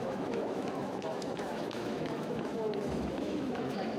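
Steady background chatter of many voices in a large hall, with irregular sharp taps and the footfalls of handlers running Afghan hounds around the ring.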